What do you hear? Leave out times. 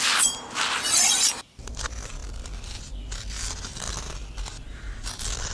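A series of short scraping and clinking sounds, cut abruptly one after another.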